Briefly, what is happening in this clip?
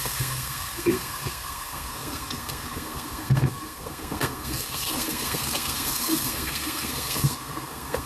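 Minced garlic and chilli sizzling in hot oil in a wok, stirred with a spatula that scrapes and clicks against the pan.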